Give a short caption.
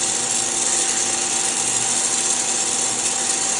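Hottop coffee roaster in its cooling cycle: the cooling fan and the stirring-arm motor run steadily with a constant hum and hiss while the arm turns the freshly roasted beans in the cooling tray.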